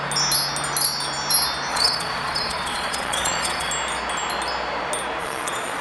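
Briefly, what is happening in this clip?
Wind chimes tinkling.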